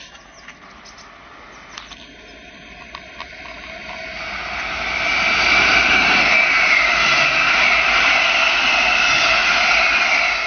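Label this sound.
electric train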